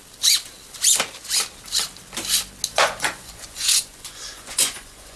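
Short clicks and scrapes of hand work on a cheap plastic 6-speed twist-grip shifter as the steel shift cable and its end nipple are worked out of it: about a dozen quick ticks and rustles, the loudest a little past the middle.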